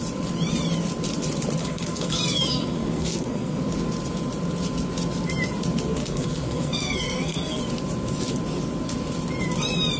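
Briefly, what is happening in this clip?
Kittens mewing.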